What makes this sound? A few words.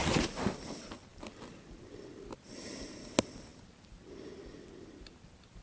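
rifle bolt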